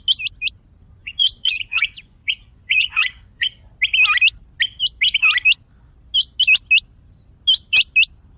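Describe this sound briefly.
Rain quail calling.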